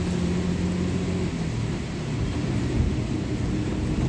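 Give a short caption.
Steady engine drone and road noise heard from inside a moving vehicle, the engine's low hum shifting in pitch a couple of times as it speeds up and changes gear.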